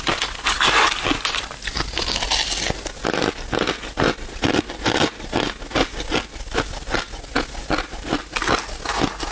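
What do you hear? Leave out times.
Close-miked crunching of crushed ice and small ice cubes being bitten and chewed: a rapid, dense crackle of crunches without pause, with a plastic spoon scraping through the crushed ice in the bowl.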